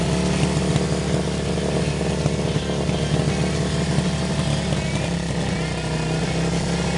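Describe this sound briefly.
Yamaha XS650 air-cooled parallel-twin motorcycle engine running steadily at an even speed.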